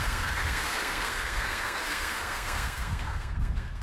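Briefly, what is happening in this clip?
Parked delivery truck running as it is passed at close range.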